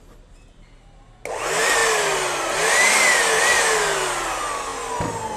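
Electric machine's motor, running off the newly wired board, starts suddenly about a second in and runs with a loud whirr. Its pitch rises and wavers, then slowly sinks.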